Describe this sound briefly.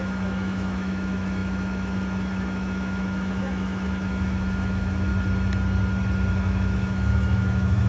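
A double-decker bus heard from inside the upper deck as it drives.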